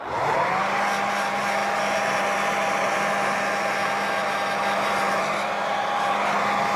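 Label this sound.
hairdryer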